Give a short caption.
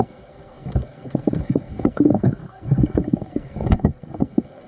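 Water sloshing and bubbling around an underwater camera held just below the sea surface, coming in uneven surges, with sharp clicks and knocks scattered through.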